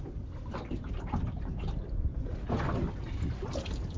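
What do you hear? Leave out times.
Wind buffeting the microphone over sloshing and trickling seawater as a soft bag is dipped over the side of a small aluminium boat and filled, with scattered knocks on the hull.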